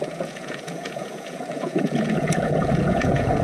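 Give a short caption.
Underwater ambience.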